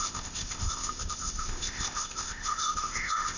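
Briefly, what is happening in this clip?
Crows cawing again and again in irregular runs of short, harsh calls, some bouts quick and clipped, others slower with longer calls.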